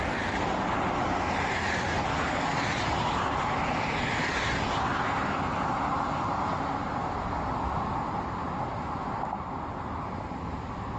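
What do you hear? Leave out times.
Expressway traffic passing close by: cars and a small truck go past one after another.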